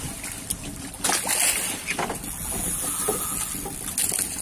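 Small fishing boat's engine idling as a steady low rumble, with wind on the microphone and a few short hissing rushes about one and a half seconds in and near the end.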